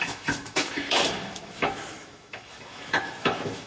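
Irregular metal clicks and knocks, about seven, the loudest about a second in, as an angle grinder's gear housing is handled and set into the jaws of a bench vise.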